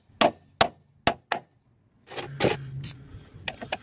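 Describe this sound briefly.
Hand tools working on metal car suspension parts: scattered metallic clicks and knocks.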